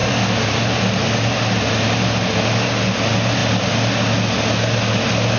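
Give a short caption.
Supercharged modified pulling tractor engine idling steadily with a deep, even hum at the starting line.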